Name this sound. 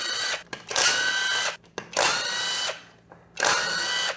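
cordless drill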